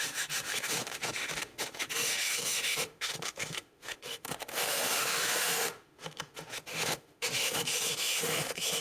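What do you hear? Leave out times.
Plastic card scraping thick frost off a freezer's inner wall.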